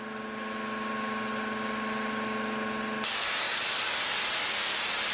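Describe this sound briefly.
Tesla coil firing on a 12 kV 60 mA neon sign transformer: its sparks make a loud, steady hiss.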